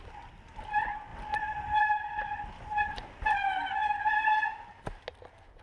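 Mountain bike disc brakes squealing in repeated stretches as the rider brakes down a rough dirt trail, with sharp clicks and knocks from the bike over bumps. The squealing stops about four and a half seconds in and the sound drops to a quieter rattle.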